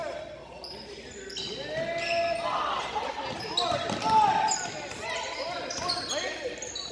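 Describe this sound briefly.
Basketball dribbled and bouncing on a hardwood gym floor, with indistinct voices of players and spectators echoing in the large hall.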